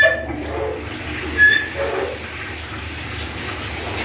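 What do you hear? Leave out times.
Midea wall-mounted oscillating fan running with a steady low hum.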